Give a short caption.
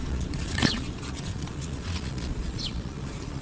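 Small birds chirping now and then over a low steady rumble.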